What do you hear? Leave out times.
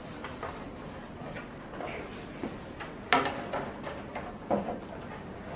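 Irregular light clicks and taps of the parts of a facial beauty machine being handled and fitted together.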